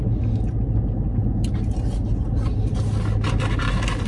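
A man eating fries: chewing and handling a paper fries carton, with soft irregular rustling and scraping from about one and a half seconds in. A steady low hum runs underneath inside the car cabin.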